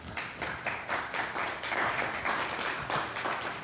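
Audience applauding: a dense patter of many hands clapping that builds about half a second in, holds, and starts to taper near the end.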